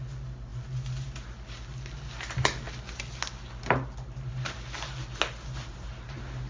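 Disposable exam gloves being pulled on, rustling, with two sharp snaps a little over a second apart about two seconds in and a few lighter clicks after, over a steady low hum.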